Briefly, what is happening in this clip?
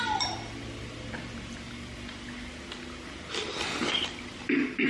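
Eating seafood: a few sharp clicks and clinks of crab shells and dishes over a low steady hum.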